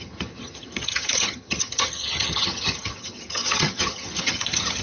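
Plastic wrapping on a pack of comic books being torn open and crinkled: uneven rustling and crackling, with a sharper rip about a second in.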